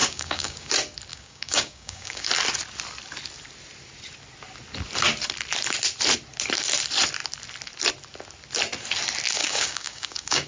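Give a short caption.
Slime being squeezed and stretched by hand, making irregular sticky clicks, pops and crackles.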